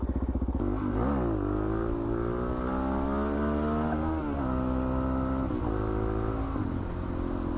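Suzuki DR-Z400SM's single-cylinder four-stroke engine idling with an even low pulse, then revving and pulling away. It accelerates with a steadily rising note and upshifts, the pitch dropping at each shift, about four and a half seconds in and again near seven.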